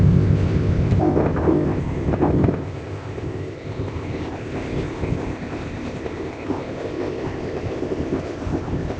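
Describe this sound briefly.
Small motor scooters running in close city traffic. The engine note rises and falls several times as they speed up and slow down, over a steady rush of road and wind noise.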